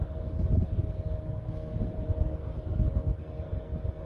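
Wind buffeting the microphone in uneven low gusts, strongest about a second in, over the steady hum of a small motorboat's engine running on the water.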